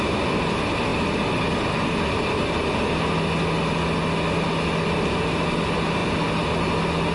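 Steady cabin noise of a TBM 900 single-engine turboprop in flight: the Pratt & Whitney PT6A engine and propeller hum under a rush of air. A steady low droning note joins in a little before halfway and holds.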